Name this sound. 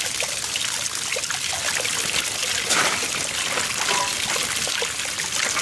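hose water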